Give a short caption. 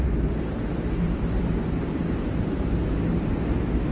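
Steady rushing background noise with a faint low hum underneath, with no distinct events.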